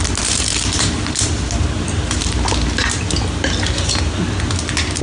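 Disposable plastic gloves and wound-care supplies crinkling and clicking as they are handled, with one dull thump about five seconds in.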